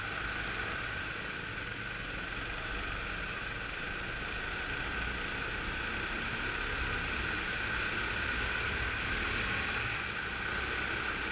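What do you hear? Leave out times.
Go-kart heard from onboard while racing laps, its motor running steadily.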